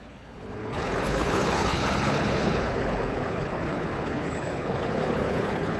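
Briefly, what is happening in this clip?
City street traffic noise.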